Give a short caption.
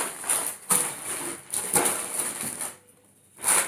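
Woven polypropylene IKEA FRAKTA shopping bag rustling and crinkling in irregular bursts as hands rummage through it, with short pauses in between.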